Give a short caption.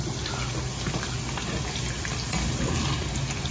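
Small potato cubes frying in a pan of hot oil, a steady sizzle.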